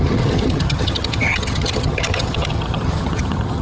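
Light clicks and taps from a small, freshly caught F1 carp and pole tackle being swung in and handled, with one short rising chirp about one and a half seconds in.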